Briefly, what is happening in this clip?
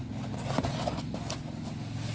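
Cardboard and plastic packaging being handled and opened: scattered taps and clicks.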